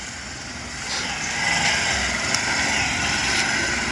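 Motorcycle engine running at low speed as the bike rides the practice course, growing louder about a second in as it comes closer.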